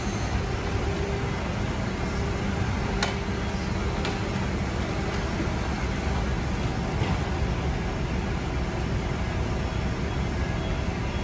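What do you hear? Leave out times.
Steady low mechanical drone of running machinery, with a few light clicks over it.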